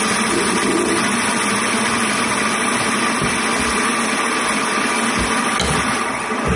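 Metal fidget spinner spinning on a wooden tabletop, giving a steady whir that eases slightly near the end. One sharp knock on the table about five and a half seconds in.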